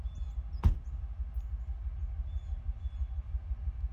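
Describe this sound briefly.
Low rumble of a CSX diesel freight train approaching in the distance, with small birds chirping faintly.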